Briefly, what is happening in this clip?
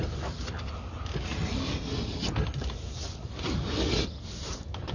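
Old flat screen spline being pulled out of a screen-door frame's metal channel with a spline removal hook, creaking and scraping as it comes free, with a few sharp clicks.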